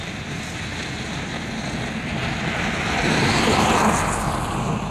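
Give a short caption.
A vehicle passing by.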